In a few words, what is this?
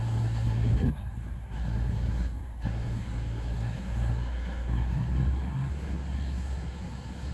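train engine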